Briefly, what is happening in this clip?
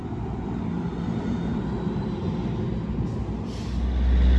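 Train of NJ Transit bi-level coaches rolling along a station platform.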